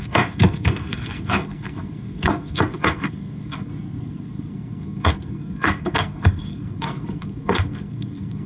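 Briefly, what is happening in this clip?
Chef's knife chopping on a plastic cutting board, cutting shallot, chilies and garlic.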